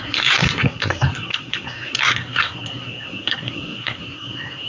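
Crickets chirring steadily in a high, even band, with close soft rustles and clicks over them, loudest about half a second in and dying away near the end.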